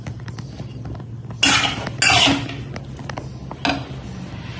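Metal spatula-spoon scraping and clattering against a metal pan while scooping out slices of boiled beef: two loud scrapes about one and a half seconds in, then one sharp clink about four seconds in.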